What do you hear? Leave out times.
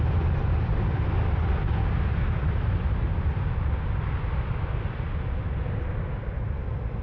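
Boeing 777-200 jet engines running as the airliner turns and rolls away down the runway, a loud rumble that slowly fades.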